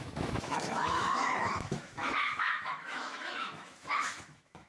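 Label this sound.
dog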